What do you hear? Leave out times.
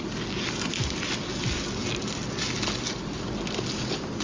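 Crinkling of the white protective wrapping on a handbag's handles as a hand works at it and pulls it loose.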